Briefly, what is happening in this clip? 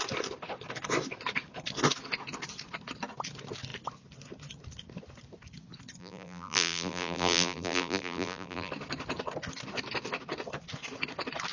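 Close-miked eating: a person chewing and crunching food in uneven bursts of crackling bites.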